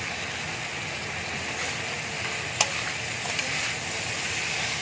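Fish head and spice paste sizzling in oil in a wok while a metal spatula stirs the masala to fry it down, with one sharp clink of the spatula against the pan nearly three seconds in and a few fainter scrapes.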